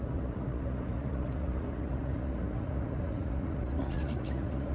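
Distant jet engines of a Delta Boeing 767 rumbling steadily as it rolls on the runway, with a faint steady hum underneath. A few short high clicks sound about four seconds in.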